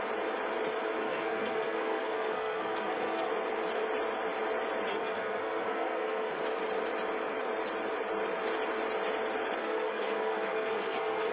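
A machine running steadily: an even mechanical whirr with a constant two-note hum that does not change in speed or pitch.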